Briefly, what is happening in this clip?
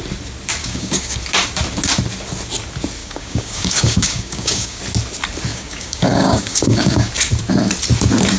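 Four-week-old Labrador Retriever puppies play-fighting and play-biting.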